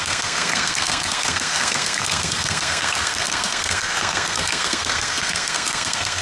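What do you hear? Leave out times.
HO scale model trains running over a model truss bridge: a dense, steady clatter of wheels over the track joints with the whir of the motors.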